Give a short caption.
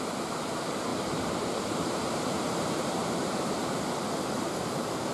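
Steady rushing wind.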